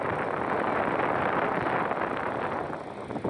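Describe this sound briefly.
Steady rushing noise of bicycles rolling over brick paving.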